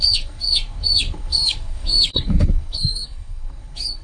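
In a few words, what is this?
quail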